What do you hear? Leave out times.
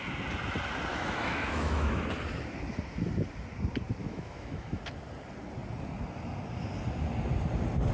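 Road traffic: cars going by on the road.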